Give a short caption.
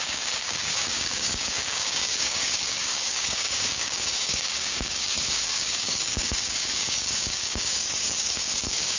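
Food frying in hot oil in an aluminium kadai.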